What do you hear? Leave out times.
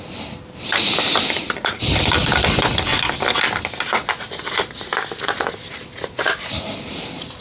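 Hands working plastic chainsaw cover parts and small screws on a metal workbench.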